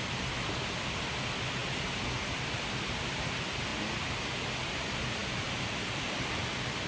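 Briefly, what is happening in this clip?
Steady rushing noise.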